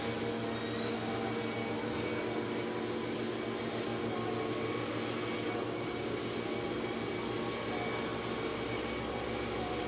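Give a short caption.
Electric potter's wheel running at a steady speed, its motor giving a constant even hum.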